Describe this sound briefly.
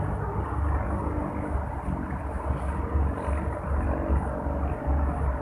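Outdoor background noise by the water: a steady low rumble and hiss, with a faint high-pitched whine that comes and goes.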